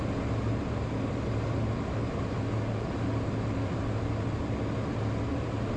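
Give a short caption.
Steady cockpit noise inside a HondaJet in flight: an even rush of air with a low hum from its twin GE Honda HF120 turbofan engines.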